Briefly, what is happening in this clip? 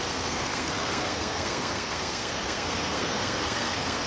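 Heavy rain falling steadily, a dense even hiss of downpour with no breaks or thunderclaps.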